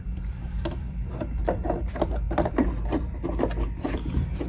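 Light, irregular clicks and taps of hands handling the plastic tow-mirror glass and housing while the glass is lined up on the actuator, over a steady low hum.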